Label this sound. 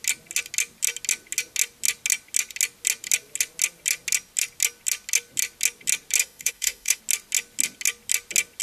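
clock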